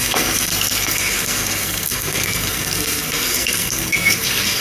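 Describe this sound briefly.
Batter-coated susiyam dumplings deep-frying in hot oil in an aluminium kadai: a steady sizzle, with scattered clicks and scrapes of a perforated metal ladle turning them against the pan.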